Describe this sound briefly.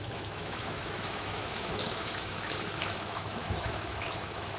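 Water running from a bath tap into the tub, with a few small drips and clicks, over a steady low hum.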